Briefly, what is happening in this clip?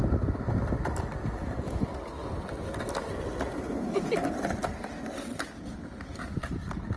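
Skateboard wheels rolling on asphalt: a steady low rumble broken by scattered clicks and knocks.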